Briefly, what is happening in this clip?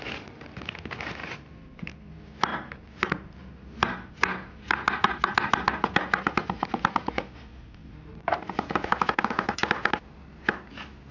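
Kitchen knife cutting potatoes into wedges on a wooden chopping board, each cut ending in a knock on the board. Two runs of quick strokes come first.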